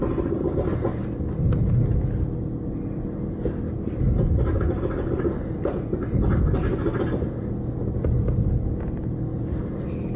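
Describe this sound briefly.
A large metal coin scraping the coating off a paper lottery scratch ticket in repeated faint strokes, with a couple of sharp ticks.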